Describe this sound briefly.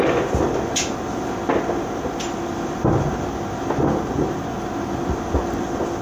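Aerial fireworks shells bursting at a distance: irregular bangs, some coming in quick runs of two or three.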